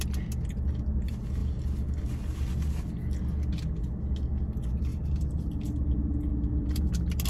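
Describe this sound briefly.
Close-up chewing and crunching of a crisp fried taco shell: many small crackles.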